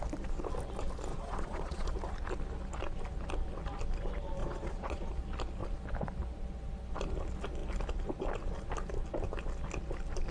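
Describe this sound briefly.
Close-miked biting and chewing of sauce-coated fried chicken: many small crunches and crackles throughout.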